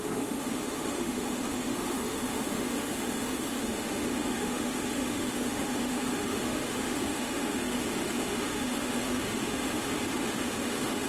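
Milling machine spindle running steadily while a number 46 (2.05 mm) twist drill is fed slowly into the metal, drilling a tapping hole. The sound is an even whir that grows slightly louder over the stretch.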